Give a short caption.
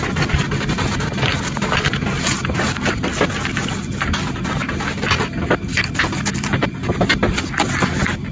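Stencil brush dabbing paint through a stencil onto fabric: faint, irregular soft pats and light scratching strokes.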